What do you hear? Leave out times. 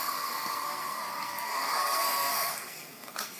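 Electric motor and gearbox of a scale RC Land Rover Defender 110 whining steadily as it drives, pulling a boat trailer.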